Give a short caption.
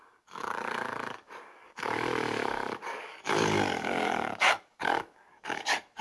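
Gorilla vocalizing.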